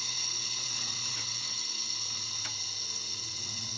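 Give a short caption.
Old Seagate hard drive's platters spun by a jet of compressed air. It gives a steady high-pitched whine over the hiss of the air.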